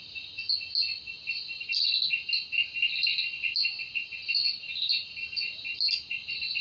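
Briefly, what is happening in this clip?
Cicadas calling.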